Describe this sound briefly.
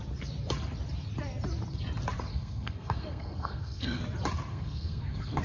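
Badminton rackets hitting a shuttlecock in a rally.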